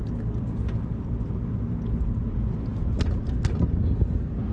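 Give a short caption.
Steady low machine rumble with a faint hum, with a few light clicks and taps from wiring being handled around the compressor.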